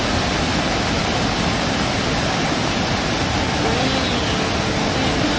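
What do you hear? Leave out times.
Waterfall in full spate: a large volume of muddy water rushing and churning over rock, a loud, steady, even rush of water noise.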